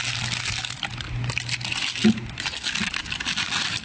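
Plastic bag crinkling and a cardboard box rustling as they are handled, an irregular crackle of many small ticks over a low steady hum.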